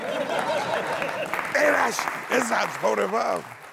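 Studio audience applauding after a punchline, with a man's voice speaking over it in the second half.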